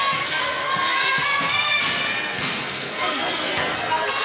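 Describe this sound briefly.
Many voices of players and spectators talking and calling out at once, echoing in a large gymnasium, with volleyballs bouncing on the hardwood floor now and then.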